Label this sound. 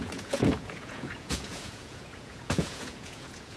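knocks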